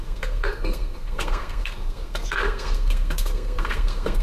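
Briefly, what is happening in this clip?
Irregular light clicks and clinks of small hard objects, a few with a short ringing tail, echoing in a bare concrete cell block, over a steady low hum.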